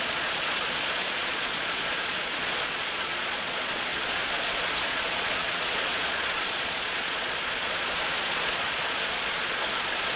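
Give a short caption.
Steady downpour of rain, a loud, dense, even hiss that does not let up.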